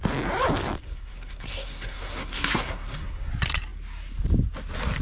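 Zippers on a Savage Gear fabric tackle bag being pulled open and shut in several short strokes, with fabric handling noise and a couple of low bumps near the end.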